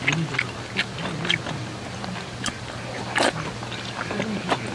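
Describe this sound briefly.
Close-up eating sounds: chewing and biting, with scattered sharp clicks and taps of a wooden spoon against a steel mess tin.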